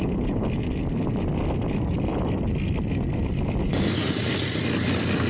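Small fishing boat's motor running as a steady low rumble, with wind buffeting the microphone. About four seconds in the sound shifts abruptly and becomes hissier.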